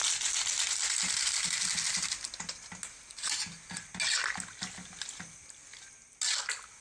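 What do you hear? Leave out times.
Softshell turtle meat cooking in curry broth in a metal wok over a wood fire.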